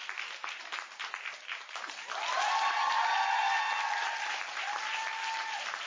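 Theatre audience applauding a curtain call. About two seconds in, a loud, held cheer from the audience rises over the clapping for about two seconds, as the cast bow. A shorter cheer follows near the end.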